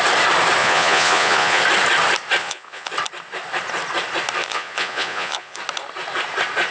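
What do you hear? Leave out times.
Small steam tank locomotive working a train past: loud, regular exhaust beats over a steady hiss of steam.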